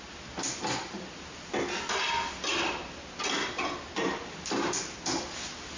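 Objects being handled and set down on a cloth-covered table, with a portable CD player's lid opened and a disc handled: a series of irregular knocks, clicks and short scrapes, the loudest about four and a half seconds in.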